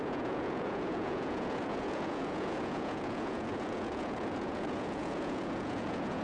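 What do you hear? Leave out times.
Long March 6A rocket's engines and solid rocket boosters at ignition and liftoff.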